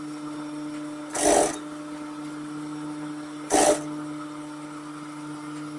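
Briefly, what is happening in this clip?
Sewing machine running: a steady motor hum, broken by about a dozen short, louder bursts as it stitches the seam.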